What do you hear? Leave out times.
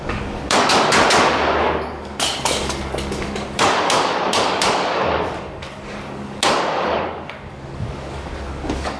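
Handgun shots fired in quick strings of two to four, with short pauses between strings. Each shot echoes at length off the surrounding stone walls.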